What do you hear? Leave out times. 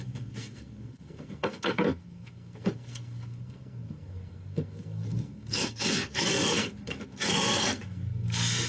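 A cordless drill is run in about six short bursts as it bores into a small wooden block.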